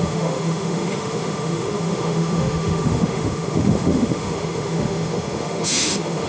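Baldwin narrow-gauge steam locomotive standing with a steady mechanical hum. A short, sharp hiss comes about five and a half seconds in.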